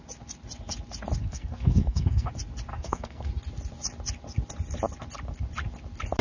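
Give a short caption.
Baby goat sucking on a pacifier.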